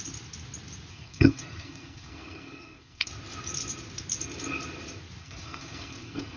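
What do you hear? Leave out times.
Hair being handled and braided close to the microphone: rapid crackly rustling of strands in two spells.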